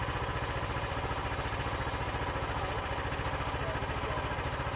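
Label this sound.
sawmill engine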